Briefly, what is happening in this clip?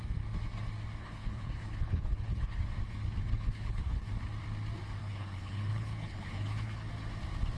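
A 4x4 truck's engine running at low revs as it crawls over rocks and mud.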